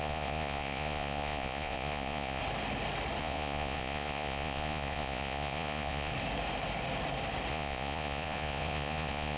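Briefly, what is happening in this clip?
Steady, unchanging rush of moving air with a faint low hum underneath.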